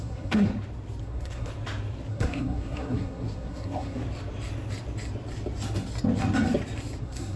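A person drinking from a plastic water bottle: faint swallowing and breathing between sips, with one sharp louder sound about half a second in and a few smaller ones later.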